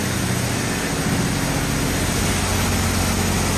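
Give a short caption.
High-pressure car wash wand spraying water onto a car's body: a steady hiss of spray with a low hum underneath.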